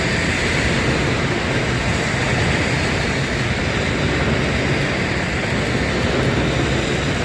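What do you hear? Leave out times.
Steady rain in a thunderstorm, with a low rumble underneath and cars passing on the wet road.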